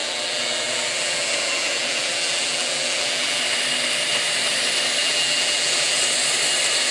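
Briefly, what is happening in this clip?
Homemade 2x72 belt grinder, driven by a treadmill motor, running at low speed with the abrasive belt spinning.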